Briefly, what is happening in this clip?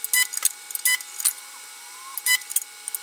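Homemade spot welder, built from a microwave-oven transformer, making one spot weld after another on stainless-steel sheet.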